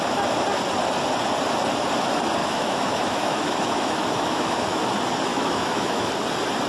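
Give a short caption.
A waterfall over 20 metres high, its water pouring over the rock lip and rushing down to the pool: a steady, unbroken rushing noise.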